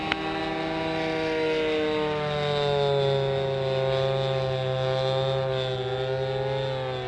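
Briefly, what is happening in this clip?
31cc Ryobi two-stroke gas engine with a 16x8 three-blade prop on a large R/C model plane in flight, a buzzing drone whose pitch slowly sags and rises as the plane flies around.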